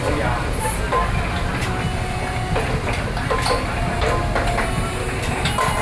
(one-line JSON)
{"title": "Beitou District, Taipei City - Ice drink shop", "date": "2014-04-17 21:13:00", "description": "Ice drink shop\nPlease turn up the volume a little. Binaural recordings, Sony PCM D100+ Soundman OKM II", "latitude": "25.13", "longitude": "121.50", "altitude": "11", "timezone": "Asia/Taipei"}